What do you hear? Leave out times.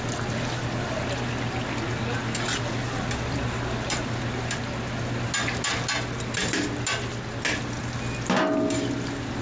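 Hotteok frying in a shallow layer of hot oil on a griddle: a steady bubbling sizzle, with sharp clicks and scrapes of metal tongs turning the pancakes, over a steady low hum.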